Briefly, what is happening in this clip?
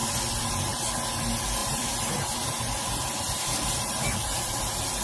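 Laser cutter running as it cuts a wooden sheet: a steady hiss with a faint low hum underneath.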